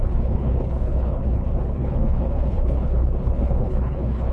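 Steady low drone of a lorry's diesel engine and road noise, heard inside the cab while driving.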